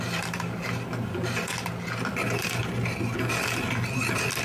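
Hand-cranked model Geneva drive in a film projector mechanism clicking and rattling as it indexes the film strip one frame at a time, with light clicks about once a second.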